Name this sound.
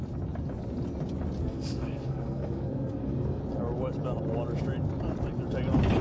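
police siren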